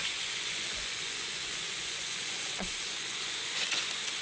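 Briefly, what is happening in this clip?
Thin slices of pork belly sizzling steadily on a hot griddle as their fat renders out.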